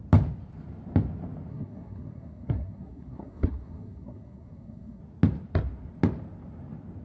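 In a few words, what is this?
fireworks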